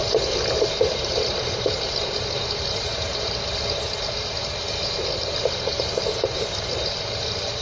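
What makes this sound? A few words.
camera handling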